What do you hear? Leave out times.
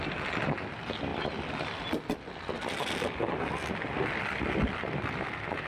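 Fireworks going off: a dense run of pops and crackles from many bursts, over a constant rushing noise on the microphone.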